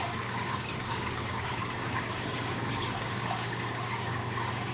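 Aquarium water trickling steadily as it circulates, with a low steady hum beneath it.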